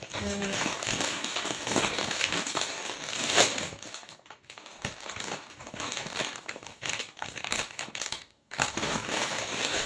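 Plastic mochi packaging crinkling and rustling as it is handled and opened, with a short break about three-quarters of the way through.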